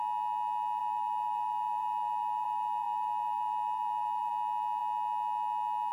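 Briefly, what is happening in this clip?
Emergency Alert System attention tone.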